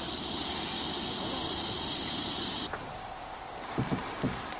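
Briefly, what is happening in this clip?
A camping stove being lit.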